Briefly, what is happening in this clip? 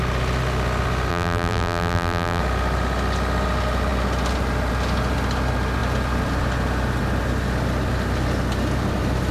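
Ford farm tractor engine running steadily under load, driving a pull-type forage harvester that is chopping green grass and blowing it into a wagon. A few faint ticks come through over the steady drone.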